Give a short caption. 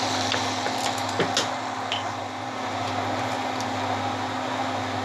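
Fish head and leafy greens sizzling in an iron wok, with a steel ladle scraping and knocking against the pan now and then. A steady mechanical hum runs underneath.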